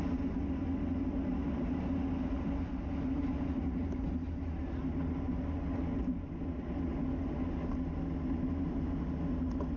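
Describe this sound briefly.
Steady rumble of wind buffeting and tyre-on-road noise, picked up by a camera mounted on a road bicycle riding fast along a highway.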